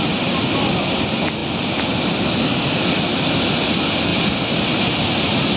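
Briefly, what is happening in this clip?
Sea surf breaking and washing up a sandy beach in a steady rush of noise, with wind buffeting the microphone.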